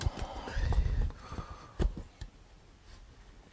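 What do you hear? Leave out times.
Hard plastic battery-charger case being handled: several sharp knocks and clatters of plastic on plastic.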